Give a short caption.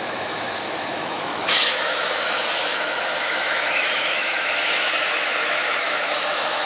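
Vacuum cleaner with a hose and brush nozzle, incredibly loud: after a few handling clicks it starts up.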